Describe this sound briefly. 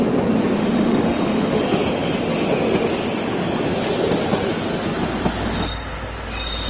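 Narrow-gauge train running on the track, its wheel and rail noise growing steadily louder, with a few sharp clicks and some wheel squeal.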